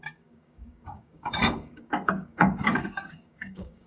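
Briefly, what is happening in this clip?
Scattered metal clinks and knocks as the air spring's steel mounting brackets and hardware are handled and pushed into place against the rear axle and frame.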